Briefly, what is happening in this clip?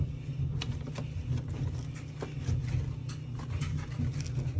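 Cloth and sponge scrubbing around the soapy tub of a top-loading washing machine, with frequent short knocks, scrapes and splashes over a steady low rumble.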